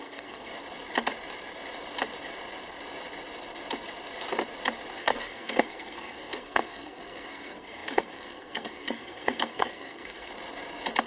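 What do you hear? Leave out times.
Guinea pig biting and chewing lettuce: irregular sharp crunches, sometimes several in quick succession, over a faint steady hiss.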